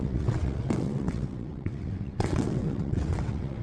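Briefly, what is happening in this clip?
Fireworks going off in quick succession: rockets shooting up and bursting.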